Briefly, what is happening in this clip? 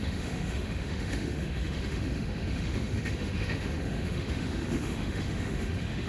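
Union Pacific freight train passing a road crossing. The GE diesel locomotives run with a heavy low hum and sound a horn blast that drops in pitch as they go by. A long train of covered grain hopper cars follows, rolling and clattering over the crossing in a steady, slowly building rumble, while the crossing bell rings.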